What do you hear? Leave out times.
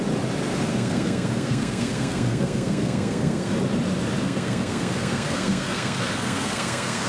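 Heavy rain pouring down during a thunderstorm: a loud, steady rushing noise.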